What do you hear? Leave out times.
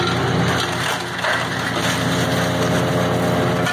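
Chunks of rotted quartz ore dropped by hand into the hopper of a running Mount Baker hammer mill, making irregular sharp knocks as they are crushed, over the steady running hum of the machinery.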